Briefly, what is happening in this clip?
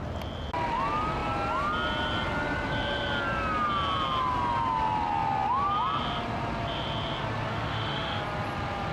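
Fire engine siren.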